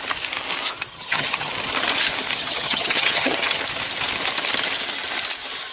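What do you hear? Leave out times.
CTM Ridge Xpert mountain bike running fast down a dirt trail: a steady rush of tyre and wind noise with constant clicking and rattling as the bike jolts over the ground.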